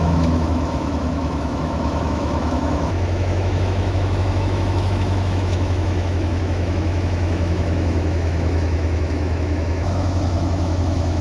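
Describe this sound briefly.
Tractor-powered wheat thresher running steadily: the diesel tractor engine and the belt-driven threshing drum make a continuous machine hum. The sound shifts abruptly a few times.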